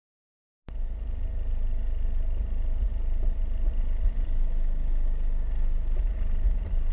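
Parked Ford Everest's engine idling, a steady low rumble heard inside the cabin, broken by about a second of dead silence shortly after the start.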